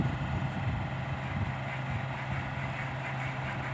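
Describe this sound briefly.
An engine idling steadily.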